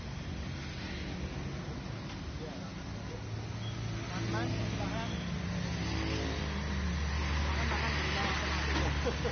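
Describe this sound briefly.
Steady rushing background noise with a low rumble under it, and indistinct voices now and then.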